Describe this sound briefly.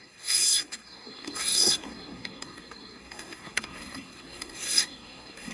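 Thin bamboo strips being woven and split by hand: short dry rasping swishes as strips are drawn through the weave and along a knife, with a few sharp clicks and knocks of bamboo.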